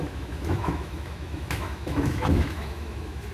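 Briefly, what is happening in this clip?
Plastic clothes cabinet being handled and fitted together, its doors and panels giving a string of knocks and clicks.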